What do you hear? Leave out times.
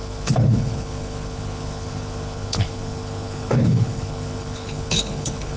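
A steady low hum under a few quiet handling sounds.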